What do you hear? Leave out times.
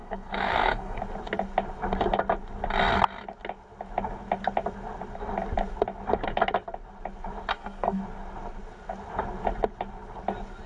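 A 49er skiff sailing fast.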